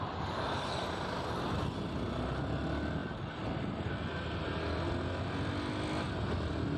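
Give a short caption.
Hero Xpulse 200T's carburetted 200 cc single-cylinder engine pulling under open throttle as the motorcycle accelerates.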